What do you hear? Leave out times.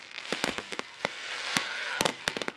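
Fireworks display.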